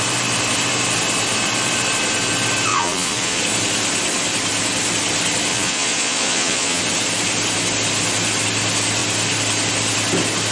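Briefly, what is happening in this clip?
Makino A71 horizontal machining center spindle running free with no cut, a whine of several steady tones over a constant hiss. The pitch changes as the spindle steps through speeds.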